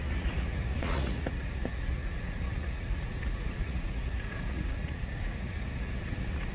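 Steady low rumble of wind across the microphone, with one sharp click a little over half a second in and two fainter ticks soon after.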